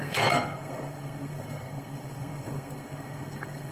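A single sharp clank of a stainless steel pot knocking against a serving bowl as boiled greens are tipped out of it, with a short metallic ring. A faint steady low hum runs underneath.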